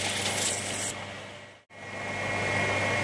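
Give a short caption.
Bench belt sander running, a knife's linen micarta handle pressed against the moving abrasive belt to grind it to shape: a steady motor hum under a grinding hiss that swells and eases as the handle is worked.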